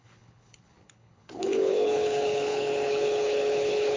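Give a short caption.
Imperial high-pressure washer's electric motor and pump start up and run with a steady hum while the water jet hisses from the spray gun.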